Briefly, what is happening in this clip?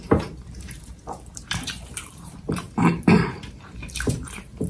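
Close-miked mukbang eating of nasi ambeng: irregular chewing, biting and mouth smacks.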